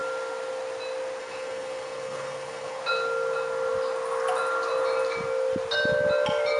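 Wind chimes ringing, their metal tones sustaining long and struck afresh about three seconds in and again near six seconds. There are a few low rumbles near the end.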